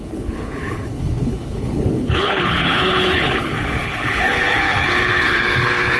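RC jet boat's motor and water-jet drive starting up suddenly about two seconds in and then running steadily with a whine.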